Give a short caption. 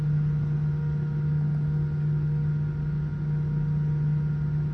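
Steady cabin drone of a Boeing 787-10 taxiing with its engines at low power, heard from a window seat over the wing.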